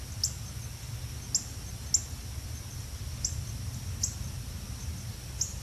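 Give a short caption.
Crickets and birds at dawn.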